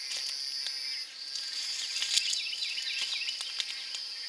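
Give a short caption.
Wood stork rookery.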